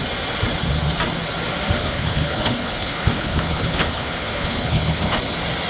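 ČSD class 534.0 steam locomotive standing in steam, hissing steadily. A sharp click comes about every second and a half over a low, uneven pulsing.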